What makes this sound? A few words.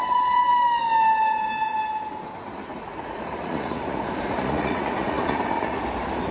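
train horn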